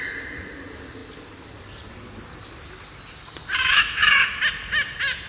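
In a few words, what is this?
bird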